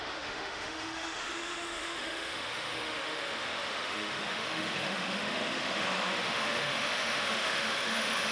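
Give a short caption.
John Deere 4560 pro stock pulling tractor's turbocharged diesel engine at full power, pulling a weight-transfer sled.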